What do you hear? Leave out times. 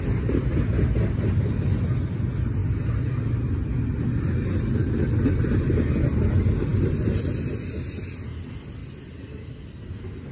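Double-stack container train rolling past.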